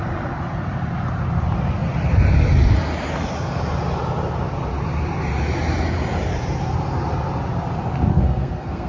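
Wind buffeting the microphone over a steady low rumble, with a stronger gust about two and a half seconds in.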